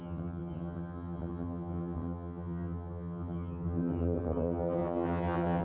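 Howling wind: a low rumbling blow with a howl that rises in pitch and swells louder over the last two seconds.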